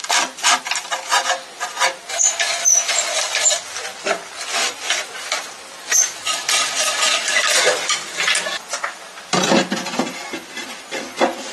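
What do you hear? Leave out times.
Hand brace and auger bit boring through a wooden board: irregular scraping, creaking and clicking as the bit chews into the wood, with a few sharper knocks of wooden parts being handled.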